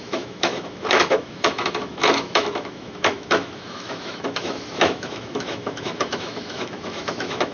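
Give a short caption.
Sharp clicks and knocks of plastic and metal parts being handled as screws go back into a projector's casing.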